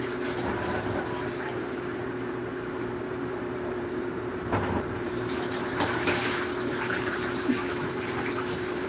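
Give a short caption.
Water running steadily.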